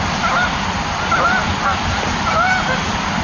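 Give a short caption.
Geese honking.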